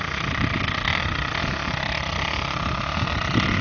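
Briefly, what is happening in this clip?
Dirt bike engines heard from a distance.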